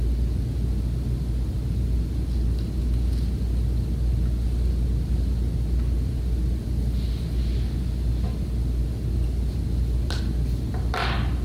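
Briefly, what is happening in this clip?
Steady low room hum.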